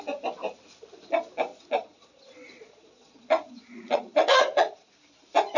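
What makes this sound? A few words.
pigeon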